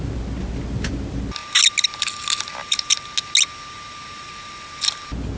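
Light clicks and scrapes of a small screwdriver and the metal parts of a partly disassembled USB condenser microphone being handled: a quick cluster of them about one and a half seconds in, then a single click near the end.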